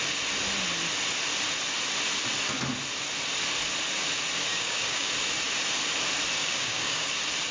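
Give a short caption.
A steady, even hiss.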